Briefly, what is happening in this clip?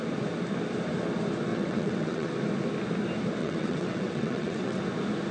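Steady running noise of a JR 185 series electric train at speed, heard inside the passenger car: an even rumble of wheels on rail with a low hum, and a few faint sharp clicks.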